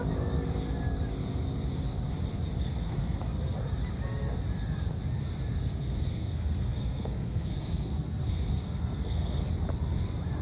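Evening outdoor ambience: a steady, high-pitched insect chorus over low background noise, with a few faint bird chirps.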